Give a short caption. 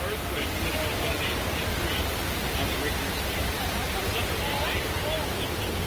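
Studio Tour earthquake show effects.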